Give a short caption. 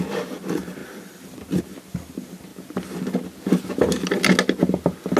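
The plastic housing of a violet wand unit, clamped in a metal vise, handled and pressed while being prised apart: irregular small clicks, creaks and knocks of plastic.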